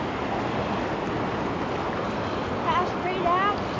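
Steady wash of stream water running over a shallow riffle. There is a short click right at the start and a faint voice near the end.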